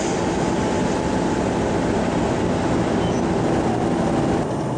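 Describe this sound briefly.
Class 50 diesel locomotive's English Electric 16-cylinder engine running at close range.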